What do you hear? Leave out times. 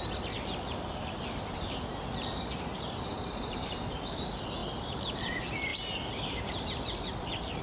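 Several songbirds singing at once, with overlapping chirping phrases throughout.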